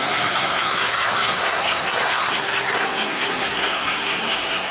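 American Flyer S-gauge electric toy train running on the track: a steady rushing with a fast, even clicking, easing off slightly as the train moves away.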